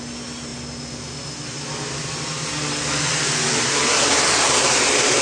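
Quadcopter's brushless KDA 20-28M motors and 10-inch Gaui propellers whirring as it comes in to land. The whir grows steadily louder from about one and a half seconds in.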